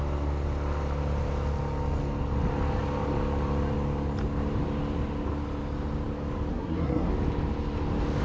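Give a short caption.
Steady low machine hum of the dam's hydroelectric generators, with several held tones that do not change, over the rush of turbulent tailwater.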